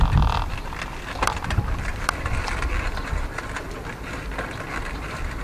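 Bicycle rolling over paving slabs: a steady low rumble of tyres and wind, with a few sharp clicks and knocks from the bike, two of them about a second apart.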